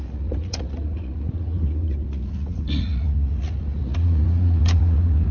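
A motor vehicle engine running with a low, steady rumble that grows louder in the second half, with a few light clicks and a brief rustle of handling.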